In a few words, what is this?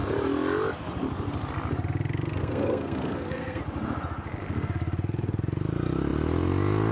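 motorcycle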